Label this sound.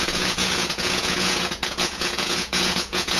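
electrified pickle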